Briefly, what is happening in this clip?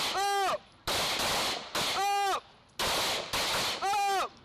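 Pistol fire from several shooters at once.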